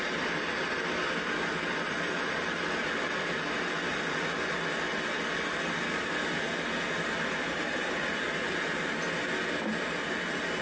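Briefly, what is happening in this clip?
Hand-held gas torch burning with a steady hiss as its flame heats a brass stove fuel tank for brazing.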